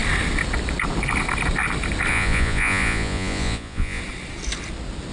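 Water splashing beside a kayak as a small bass is let go over the side, a run of light splashes and drips for about three seconds. A single light knock follows about three and a half seconds in.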